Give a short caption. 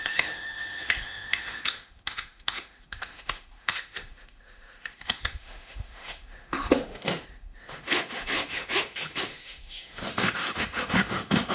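Hoof work on a horse's hoof: short scraping clicks of a hoof knife paring the sole under a steady high whine.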